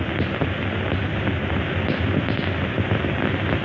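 Steady hiss of an old film soundtrack, with a few faint scattered clicks.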